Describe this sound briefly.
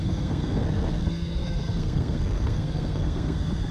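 The six electric motors and 11-inch propellers of a 650-size hexacopter hum steadily in flight, heard from a camera mounted on the airframe.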